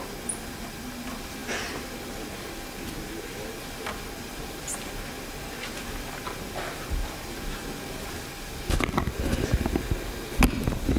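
Steady hiss of a hall's room tone through the public-address system. Near the end come a few low thumps and a sharp knock as the lectern microphone is handled.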